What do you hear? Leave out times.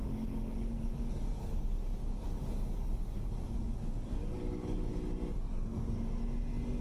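Stock Lexus RC F's 5.0-litre V8 heard from inside the cabin while lapping a track at speed, its pitch climbing several times under hard acceleration and dropping back between pulls, over steady road noise.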